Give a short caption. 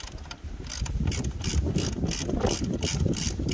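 Hand ratchet with a T20 Torx bit clicking as it undoes the screws of a mass airflow sensor. A quick run of fine clicks comes first.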